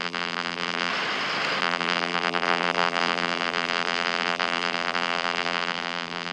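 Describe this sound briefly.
John Deere tractor engines and a Grimme potato harvester running in the field.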